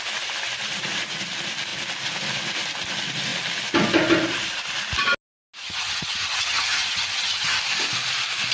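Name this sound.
frying meat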